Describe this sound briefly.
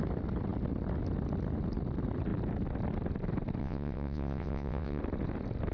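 Steady, loud wind rush buffeting the microphone of a camera on a moving Kawasaki KLR 650 motorcycle, with the bike running underneath. A few faint ticks are scattered through it.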